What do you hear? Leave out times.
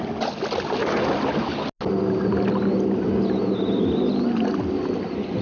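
Lake water lapping at shoreline rocks.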